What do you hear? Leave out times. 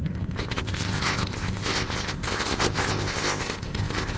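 White tissue paper crinkling and rustling as it is pulled out of a leather handbag and crumpled in the hand.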